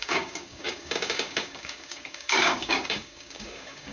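Cooking utensil scraping and knocking against a pan as food is stirred and tossed, with a louder, longer scrape about two and a half seconds in.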